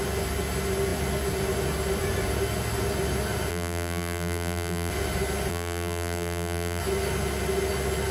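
KitchenAid Artisan stand mixer running steadily, whipping egg whites into meringue: an even motor hum with a steady whine.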